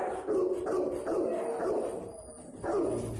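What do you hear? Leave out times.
Dogs barking in a kennel.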